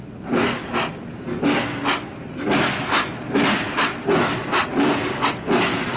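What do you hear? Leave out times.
Steam locomotive chuffing as it moves off.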